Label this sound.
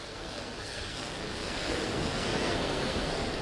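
surf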